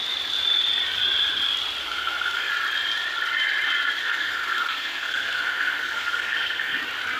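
Monsoon rain falling as a steady hiss, with a wavering high-pitched drone over it.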